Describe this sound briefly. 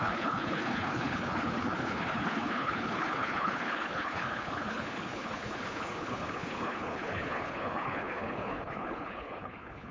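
Freight train of container wagons passing close by on electrified main line track: steady rolling rumble of the wagons with a high wheel whine that slowly drops in pitch.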